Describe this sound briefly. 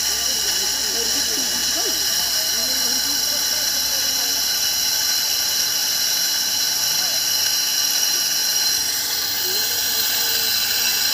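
Steady high-pitched hiss with a buzzing, trilling edge, unchanging throughout, with no distinct knocks or splashes standing out.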